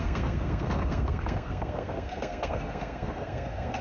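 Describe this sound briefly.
A heritage passenger train's coaches running along the track, heard from an open carriage window: a steady low rumble of wheels on rail with scattered clicks.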